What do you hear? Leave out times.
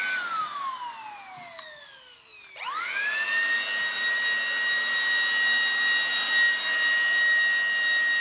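Makute PB001 800 W electric blower blowing.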